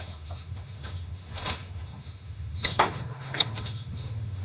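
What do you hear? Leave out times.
Young rabbits moving about in a wooden hutch: irregular small clicks and scratches.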